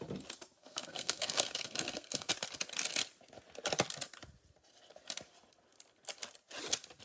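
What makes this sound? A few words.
plastic wrapper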